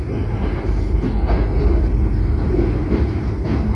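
Empty open-top coal wagons of a freight train rolling past: a steady low rumble of steel wheels on rail with a few clacks at rail joints, heard from behind a window.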